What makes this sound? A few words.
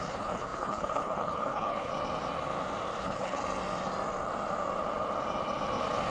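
engine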